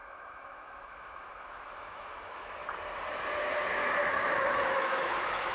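A Siemens Vectron electric locomotive hauling a container freight train approaches and passes close by. Its wheel and rolling noise swells over about four seconds to a steady loud level as the locomotive goes past and the loaded container wagons follow, with a faint steady whine while it is loudest.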